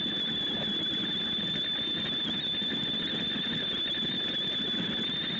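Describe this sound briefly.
Loud wind noise from a Keikyu New 1000 series electric train running at speed, with a steady high whistle held throughout over a rushing rumble.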